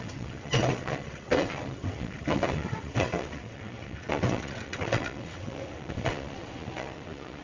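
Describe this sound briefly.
Express passenger train running through a junction at speed, its wheels clattering irregularly over rail joints and points over a steady rumble.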